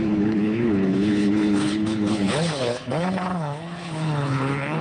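Enduro motorcycle engine running hard. Its pitch holds steady, swings quickly up and down with throttle changes about halfway through, then settles and climbs slightly toward the end.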